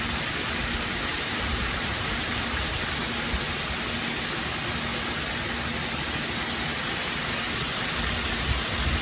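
Heavy rain falling steadily, a dense even hiss, with a couple of low rumbles near the end.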